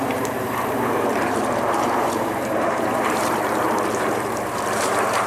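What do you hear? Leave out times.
Jet noise from a formation of Canadair CT-114 Tutor jets flying overhead: a steady, loud rushing sound.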